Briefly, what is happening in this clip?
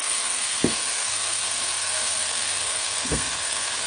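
Pork and vegetables sizzling in a pot.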